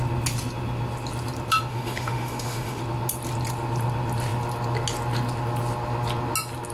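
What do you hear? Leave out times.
Metal spoon mixing raw chicken pieces with dry spices in a glass bowl: wet squishing of the meat with scattered sharp clicks of the spoon against the glass. A steady low hum runs underneath.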